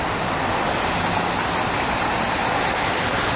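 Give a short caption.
Steady street traffic noise with a commuter train rolling along the embankment.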